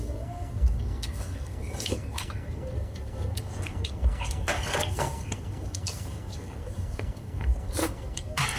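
Close-up eating sounds: chewing and slurping of bamboo-shoot curry broth, with short clicks of metal spoons against a metal tray and a few louder slurps about four and a half seconds in and near the end.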